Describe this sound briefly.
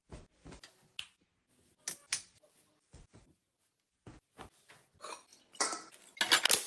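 Household cleaning sounds in quick succession: laundry rustling as it is handled and loaded, with many short knocks, clicks and clatter of things being picked up and put down, and a few longer rustling stretches.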